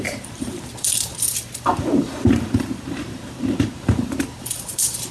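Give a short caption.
Loose coins clinking as they are handled and put into a small purse: several separate clinks spread through, over soft rustling of hands and fabric.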